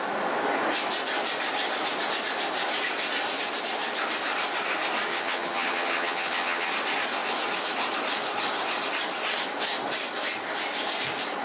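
Fast back-and-forth scrubbing of shirt fabric to lift stains, at about five strokes a second, with a short pause near the end.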